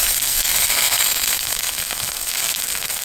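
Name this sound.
frying steak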